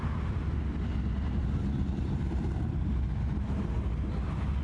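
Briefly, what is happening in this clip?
Road traffic going by: a steady low rumble of passing vehicles.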